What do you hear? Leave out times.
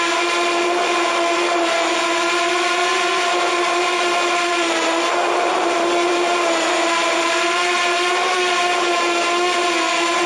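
Walkera F210 3D racing quadcopter's brushless motors and propellers whining steadily in flight, heard from a camera mounted on the drone itself; the pitch wavers slightly up and down with the throttle.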